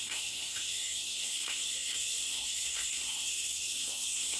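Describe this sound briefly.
Steady high-pitched insect chorus, with scattered sharp clicks.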